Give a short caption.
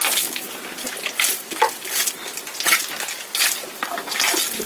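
Hands mixing flour and water into dough in a plastic basin: faint, irregular soft wet squelches and rustles.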